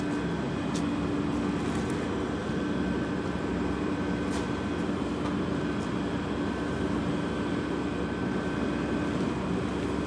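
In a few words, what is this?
truck engine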